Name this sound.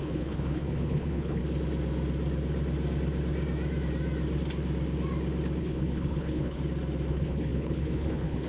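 car engine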